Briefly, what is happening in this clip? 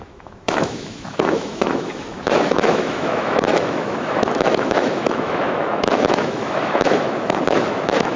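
Pyroland 'Night Nurse' firework battery (30 mm calibre, 500 g net explosive) firing.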